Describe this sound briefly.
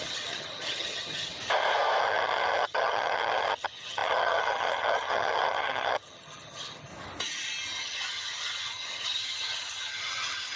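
Double-stack intermodal freight train rolling past, a steady rumble and clatter of the cars.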